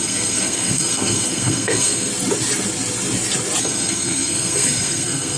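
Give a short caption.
Wooden spatula stirring chicken curry in a pan, with scattered knocks and scrapes against the pan.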